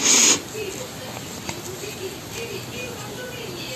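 A single short breath noise from the person, lasting about half a second, near the start; after it, near silence with only faint room tone.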